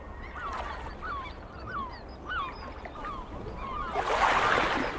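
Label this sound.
waves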